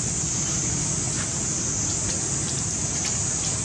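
Steady outdoor background noise: a low rumble under a constant high hiss, with a few faint ticks in the second half.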